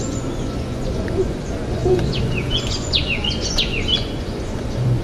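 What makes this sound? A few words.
birds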